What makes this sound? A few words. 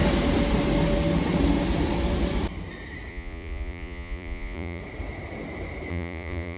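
train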